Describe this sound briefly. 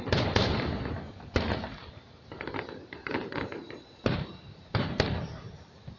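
Aerial firework shells bursting.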